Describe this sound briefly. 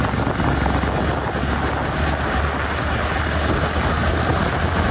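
Motorcycle riding at speed: loud, steady wind rush and rumble on the rider's microphone, with the engine and road noise running underneath.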